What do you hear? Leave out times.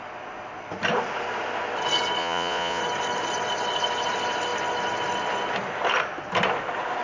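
Metal lathe running with its chuck spinning, a tool working a stainless steel tube.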